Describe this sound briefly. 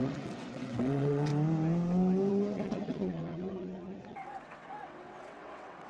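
Maruti Suzuki Gypsy rally cars' four-cylinder petrol engines revving hard, the pitch climbing and dropping with each gear change and lift of the throttle.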